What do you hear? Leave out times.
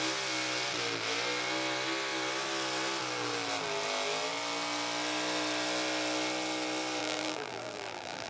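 V8 engine of a modified pulling tractor running hard under load as it drags the weight sled.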